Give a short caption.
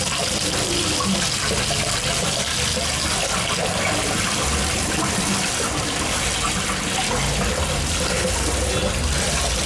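Tap water running and splashing steadily.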